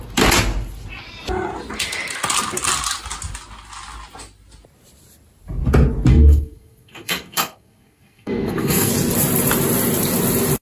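A house door being handled: a sharp latch click, rustling and small clicks as it opens, then a loud thump as it is pushed shut, followed by two light clicks of the latch. After that a steady hiss runs for a couple of seconds and cuts off suddenly.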